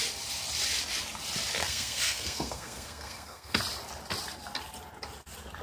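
Plastic leaf rake dragging and scooping through a pile of dry fallen leaves on grass: a rustling, scraping noise that swells with each stroke.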